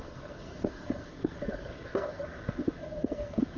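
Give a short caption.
Underwater sound picked up through an action camera's waterproof housing: a muffled wash of moving water, broken by frequent sharp clicks and knocks.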